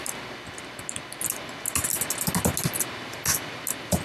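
Typing on a computer keyboard: a few scattered keystrokes at first, then a quicker run of key presses in the second half, one of them sharper than the rest.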